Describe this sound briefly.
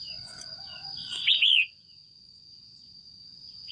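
Female red-whiskered bulbul calling.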